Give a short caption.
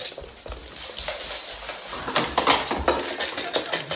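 A dog eating from a stainless steel bowl, its muzzle and food clattering and scraping against the metal in quick, irregular clicks, with a couple of louder knocks against the bowl.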